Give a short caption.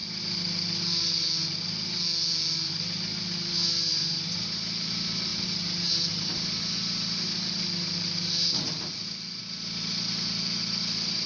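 Mini excavator's diesel engine running.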